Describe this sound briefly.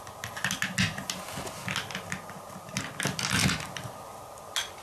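Lego bricks clicking and snapping onto a small plastic model.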